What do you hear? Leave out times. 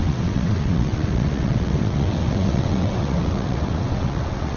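Heavy surf breaking on the shore and washing up the sand: a steady, dense rush of water with a deep low rumble.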